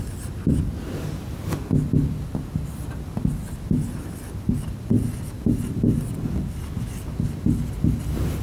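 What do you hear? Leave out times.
Marker pen writing on a whiteboard.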